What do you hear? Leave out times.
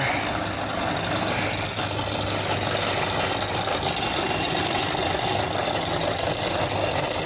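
Motor-driven chaff cutter (flywheel fodder chopper) running steadily as green fodder is fed in and chopped, a continuous mechanical whirr with a low hum.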